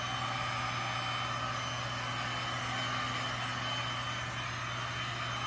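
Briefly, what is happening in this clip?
Electric heat gun running steadily, its fan blowing hot air over wet resin on a canvas, a constant hum with a thin high whine.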